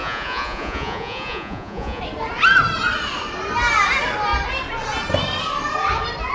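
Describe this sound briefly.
A group of young children shouting, squealing and chattering at once, many high voices overlapping.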